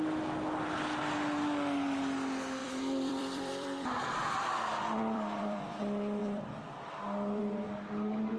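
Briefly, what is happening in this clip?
Porsche 911 GT3 RS's naturally aspirated flat-six engine revving hard, its pitch climbing and falling again and again as the car accelerates, shifts and slows. The sound breaks off suddenly a few times where one take is cut to the next.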